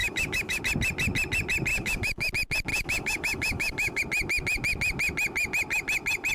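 Juvenile osprey's food-begging calls: a rapid, even series of shrill squealing notes, about five or six a second, that stops abruptly near the end. The calls signal a hungry fledgling demanding fish from the adult male.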